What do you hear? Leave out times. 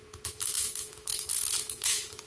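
Plastic shrink-wrap sleeve being slit and peeled off a plastic capsule ball by hand.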